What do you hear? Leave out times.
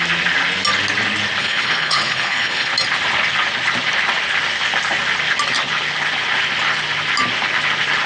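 Whole fried mojarras (fish) sizzling steadily in hot oil. Over the sizzle, a metal spoon clinks against a ceramic bowl several times as a salad is stirred.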